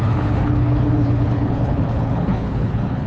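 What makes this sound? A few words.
car engine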